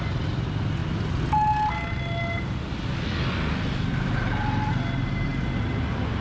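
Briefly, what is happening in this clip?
Steady low rumble of travelling through town traffic on a road vehicle, engine and wind on the microphone, with other motorcycles passing.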